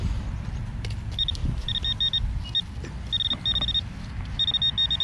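Handheld metal-detecting pinpointer beeping in short, high, rapid trains as it is probed through a dug hole in the soil. The beeps run faster and longer near the end. It is signalling a metal target still in the hole, which the detectorist suspects is a nail.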